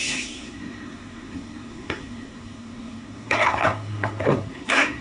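A metal spoon scraping and tapping against a plastic tub and the food processor bowl as ground coriander is spooned in. A brief scrape comes at the start, then scattered sharp clicks and taps, with a cluster a little past halfway and two louder taps near the end.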